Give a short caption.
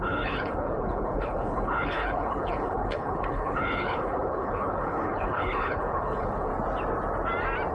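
Farmyard fowl calling.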